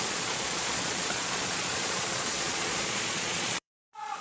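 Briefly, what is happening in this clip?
Waterfall pouring into a rocky pool: a loud, steady rush of falling water.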